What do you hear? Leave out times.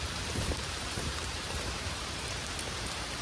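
Steady rain falling on water and ground, an even hiss.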